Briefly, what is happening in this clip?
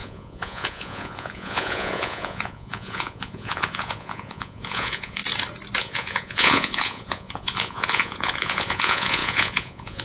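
Clear plastic product bags being handled and opened, a long run of crinkling and small clicks.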